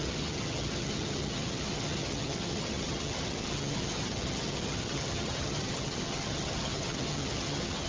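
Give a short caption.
Steady rush of muddy, high water pouring over low rock cascades of a waterfall.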